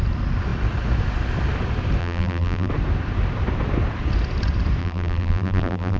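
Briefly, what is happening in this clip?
Wind buffeting the microphone of a camera on a moving car, over a low, uneven rumble of the car on the road.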